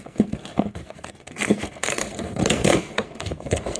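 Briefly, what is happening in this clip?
Packaging of a Pokémon trading-card collection box being torn open and crinkled.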